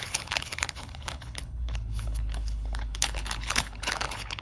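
Clear plastic bags crinkling as they are handled, with game cards being slid and set down on a table in quick irregular crackles. A low rumble joins in from about two to three and a half seconds in.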